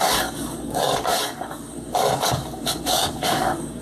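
Kitchen knife slicing through a halved onion on a wooden cutting board: a string of short, crisp cuts, roughly two a second, each tapping the board.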